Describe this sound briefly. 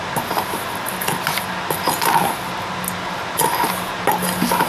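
A metal spoon stirring a dry curing mix of salt, sugar and ground spices in a stainless steel bowl.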